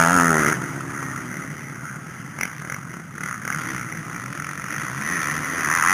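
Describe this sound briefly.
Motocross bikes racing past, their engines revving up and down.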